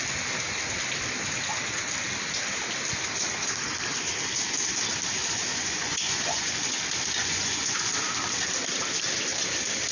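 Light monsoon rain falling, a steady hiss of rain with many small drop ticks and one sharper tap about six seconds in.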